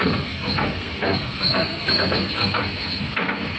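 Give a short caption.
Ship's diesel engine running as the cargo barge gets under way, with a steady rhythmic chugging knock and a hiss.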